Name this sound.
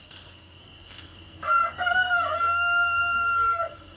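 rooster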